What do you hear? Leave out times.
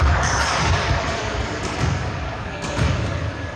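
Several dull thumps of a volleyball in play and players' feet on the court, echoing around a large gymnasium, with faint voices under them.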